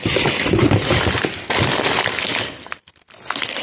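Plastic food packets and wrappers crinkling and rustling as hands rummage through a box. The rustling stops for a moment about three seconds in.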